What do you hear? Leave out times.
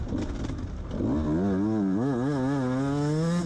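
Beta 125RR two-stroke dirt bike engine revving and easing off on a woods trail.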